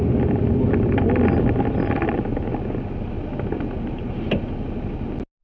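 Steady engine and tyre rumble of a vehicle driving on a rutted dirt track, heard from inside the cabin and slowly fading, with a single knock about four and a half seconds in. Near the end it cuts out for a moment, and loud wind noise on the microphone takes over.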